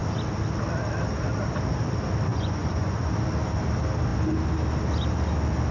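Insects trilling steadily at a high pitch over the low, steady rumble of a diesel freight locomotive running in the distance.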